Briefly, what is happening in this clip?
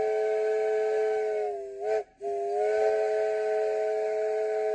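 Inside the cab of the Billy Jones Wildcat Railroad's No. 5 steam locomotive.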